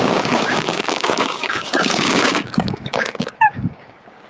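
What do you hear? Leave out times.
Mallards and coots splashing and jostling on the water, in two noisy spells.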